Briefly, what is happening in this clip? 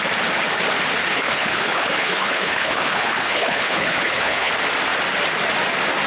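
Water fountain with rows of jets splashing steadily into a pool.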